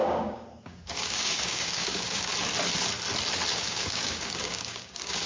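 A sharp knock, then about four seconds of crinkling and rustling of packaging being handled and pulled about while unboxing an air purifier.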